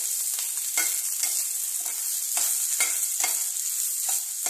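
Whole green chillies frying in oil in a pan, still part-cooked, with a steady high sizzle. A spatula scrapes and knocks against the pan about twice a second as they are stirred.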